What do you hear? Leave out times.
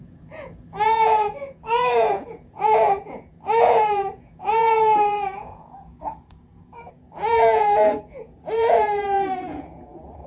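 A baby crying.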